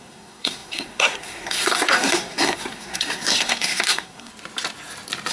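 Crisp rustling and crinkling of a folded paper leaflet as it is taken from a game box and handled, with light clicks and taps. It starts about half a second in and dies down near the end.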